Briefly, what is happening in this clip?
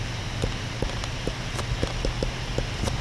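Stylus tapping and clicking on a tablet screen during handwriting.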